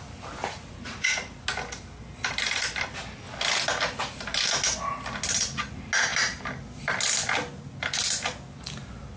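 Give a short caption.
Ratchet wrench clicking in many short, irregular strokes, tightening the engine mount bolts to their torque spec.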